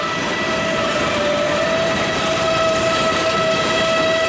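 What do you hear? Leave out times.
Freight train cars (tank cars and covered hoppers) rolling past with a steady rumble and rattle of wheels on rail.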